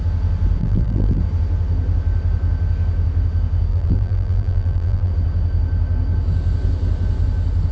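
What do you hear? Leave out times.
Distant EMD SD45-2 diesel locomotive, with its 20-cylinder two-stroke engine, running with a steady low rumble.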